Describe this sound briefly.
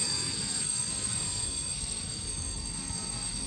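Steady hum and high-pitched whine of a passenger train standing at a station, heard from inside the corridor of a couchette car.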